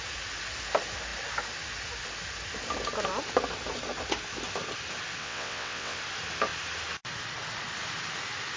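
Beef frying in a metal pot with a steady sizzle, while a wooden spatula stirs and scrapes through the meat and knocks against the pot now and then.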